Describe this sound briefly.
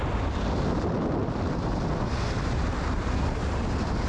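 Steady rumble of a moving vehicle on the road, with wind buffeting the microphone.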